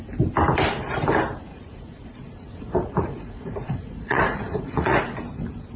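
Rolling pin knocking and rolling on a stone board while fondant is rolled out thin: a handful of light, scattered knocks and clicks, the loudest about half a second in and twice more past the middle.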